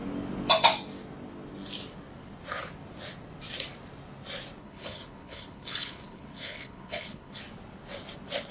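A spoon stirring crushed biscuit crumbs with chocolate condensed milk in a glass bowl: a sharp knock about half a second in, then repeated gritty scraping strokes, about two a second.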